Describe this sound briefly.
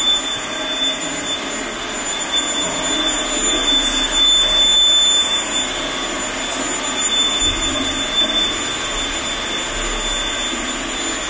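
Pet grooming blower dryer running, a steady rush of air with a high motor whine.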